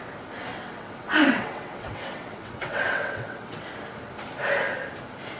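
A woman breathing hard after a round of squat jumps, with three heavy, partly voiced exhales about a second and a half apart, the first the loudest.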